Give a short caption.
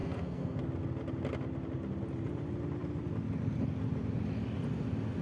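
Motorcycle riding steadily along a city street, its engine running under road noise, with other traffic around it.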